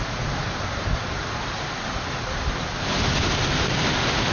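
Heavy rain pouring in strong wind, with gusts buffeting the microphone. The rain's hiss grows louder and brighter about three seconds in.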